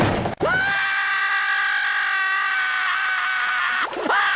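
A long, high-pitched human scream held on one pitch, starting about half a second in, breaking off with a quick downward swoop about four seconds in and then going on again.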